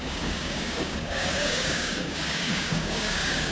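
Exhaust beats of the HG 3/4 narrow-gauge rack steam locomotive BFD 9, heard from a carriage behind it: slow chuffs of hissing steam, a little under one a second, as the train gets under way, over a steady rumble of the running train.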